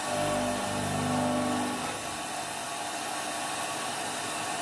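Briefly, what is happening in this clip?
LMW JV Kraft vertical machining centre with a 5-axis trunnion table running a machining job.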